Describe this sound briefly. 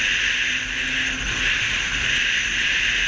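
Snowmobile running steadily at cruising speed, its engine and track making a constant drone with a hiss, heard from a camera mounted on the sled.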